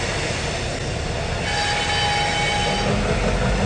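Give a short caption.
Diesel switcher locomotive running as it moves freight cars, its engine sound swelling a few times.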